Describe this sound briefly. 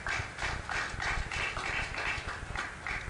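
Children whispering to each other close to a microphone: a quick run of breathy, toneless syllables.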